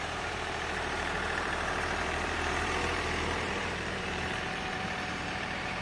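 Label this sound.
tractor engine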